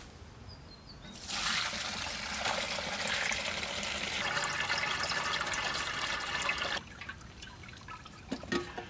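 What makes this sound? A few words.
pouring liquid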